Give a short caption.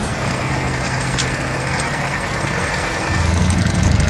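Diesel semi-trucks driving past on a busy road, with steady engine rumble and traffic noise.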